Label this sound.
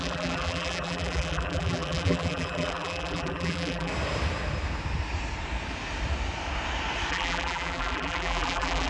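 aircraft engine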